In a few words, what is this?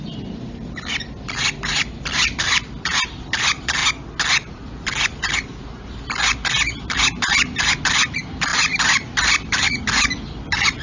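lovebird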